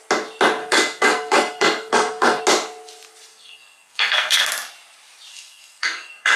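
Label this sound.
hammer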